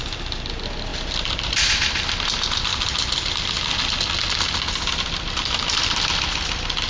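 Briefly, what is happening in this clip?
Computer keyboard typing in bursts of rapid key clicks with short pauses between them, over a low steady hum.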